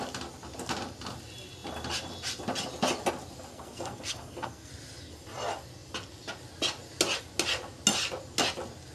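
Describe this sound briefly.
A flat spatula scraping and knocking against a non-stick pan in quick, irregular clicks and scrapes. It is stirring a thick milk-powder, milk and ghee mixture for peda over the heat.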